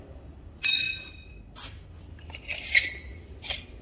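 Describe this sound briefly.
A steel square bar set down on an anvil.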